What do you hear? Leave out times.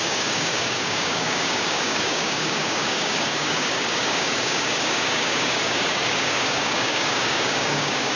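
Julun SPG automatic granite polishing line running: a loud, steady wash of noise from its row of polishing heads and their cooling water, with no change in level.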